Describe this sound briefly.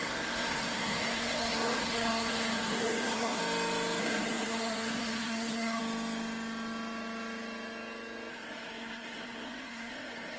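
Radio-controlled model helicopter's glow (nitro) engine and rotors spooling up.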